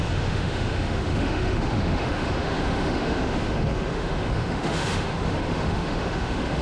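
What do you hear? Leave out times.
Airport ground-service vehicle engines running steadily on the apron, with two brief hisses.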